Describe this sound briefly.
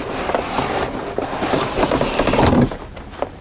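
Cardboard shipping box rustling and scraping as a padded guitar gig bag is pulled out of it, with a few sharp knocks.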